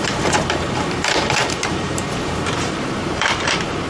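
Small sharp clicks and taps of a screwdriver working screws out of a Dell Inspiron 1525 laptop's plastic case: two clicks a little over a second in, two more about three and a half seconds in, and a sharper click near the end.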